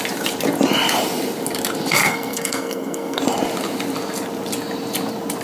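Puppy chewing a treat, faint small clicks and crunches of its mouth, with one louder sharp click about two seconds in.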